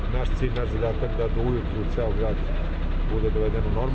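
A man speaking over a steady low rumble of running vehicle engines.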